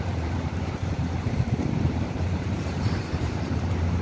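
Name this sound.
wind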